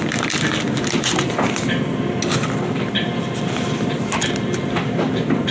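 Trading cards shuffled and slid against each other by gloved hands: a run of faint clicks and soft crinkles, thickest at the start, with a few more scattered later.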